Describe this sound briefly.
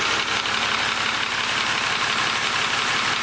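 Yanmar 6LY2A-STP six-cylinder turbo diesel marine engine running steadily.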